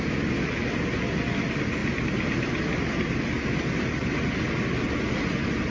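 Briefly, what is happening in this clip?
Continuous rumbling noise aboard a ship in a heavy storm: wind and sea noise over a low, steady hum. It stays even throughout, with no distinct wave impacts.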